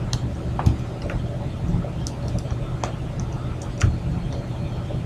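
A steel hook pick ticking against the pin stacks inside a Master Lock Pro Series 6850 padlock's core: a handful of faint, irregular clicks, the sharpest about half a second in and about three and a half seconds in. The pins are still heavily bound under the tension wrench's pressure.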